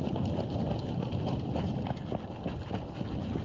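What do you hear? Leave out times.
Running footsteps crunching on gravel, heard as irregular knocks over a steady rumble of wind buffeting a body-worn camera's microphone.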